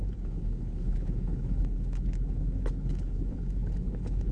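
Steady low rumble of a car's engine and tyres heard from inside the cabin while driving, with a few light clicks scattered through it.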